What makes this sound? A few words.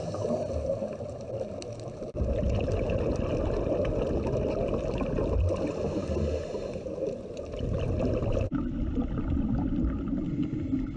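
scuba regulator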